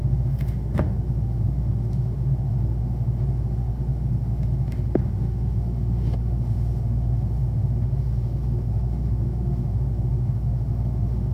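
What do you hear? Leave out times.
A steady low rumble at an even level, with a few faint, sharp clicks scattered through it.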